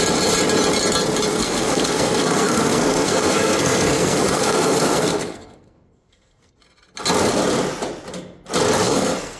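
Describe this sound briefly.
Power saw cutting through the copper refrigerant line set at the compressor.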